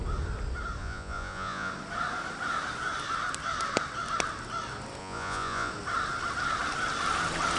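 Birds calling over and over in the background, with two short clicks a little past the middle.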